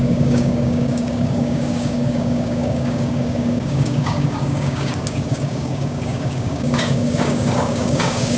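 Steady mechanical motor hum, with scattered light clicks and clatter over it. A faint high whine and a short hiss join about two-thirds of the way in.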